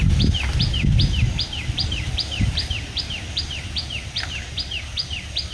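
A bird calling over and over in an even rhythm, about two and a half calls a second, each a short high note followed by a falling one. A low rumble sits underneath, strongest in the first second or so.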